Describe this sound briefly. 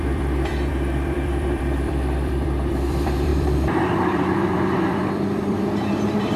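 Borehole drilling rig running hard under load, with a steady mechanical drone.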